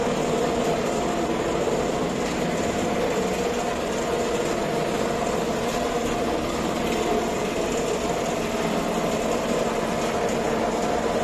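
Steady mechanical hum of a motor-driven machine running at constant speed, a low drone that does not change in pitch or level.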